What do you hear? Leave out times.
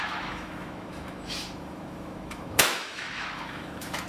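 Shotgun shots at clay targets.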